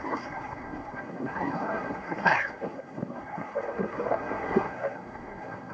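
Pool water splashing and churning as children tumble off an inflatable pool toy, with a child's short, sharply rising squeal about two and a half seconds in and further brief cries and shouts after it.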